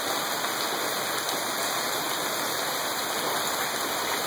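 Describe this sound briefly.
Tropical rain falling steadily on garden foliage and ground, a dense even hiss.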